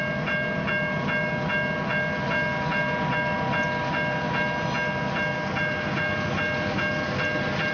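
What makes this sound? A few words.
diesel locomotive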